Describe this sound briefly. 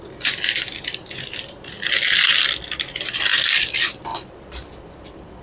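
Foil trading-card booster-pack wrappers crinkling and tearing by hand in four short bursts.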